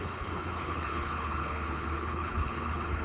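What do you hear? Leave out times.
Hyundai Robex 200 LC crawler excavator's Cummins 6BT5.9 inline-six diesel running steadily as the machine works.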